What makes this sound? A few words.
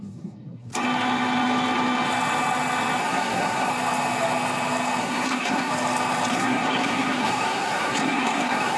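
drill press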